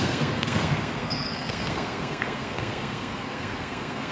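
Volleyball spike in a gymnasium: the sharp slap of the hand on the ball at the very start echoes around the hall, then the ball strikes the hardwood floor about half a second in, followed by a few fainter bounces and a brief squeak.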